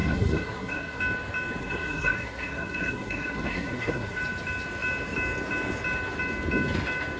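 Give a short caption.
Union Pacific freight train's autorack cars rolling past, with a continuous low rumble and wheels clacking over the rail. A grade-crossing warning bell rings steadily over it at a fixed pitch.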